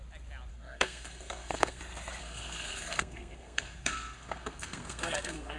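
Skateboards clacking and knocking on concrete, with two sharp loud clacks about a second and one and a half seconds in and smaller knocks after, over voices talking.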